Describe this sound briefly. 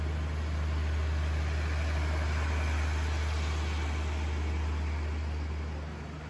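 Passenger coaches of a State Railway of Thailand express train rolling past the platform as it pulls in.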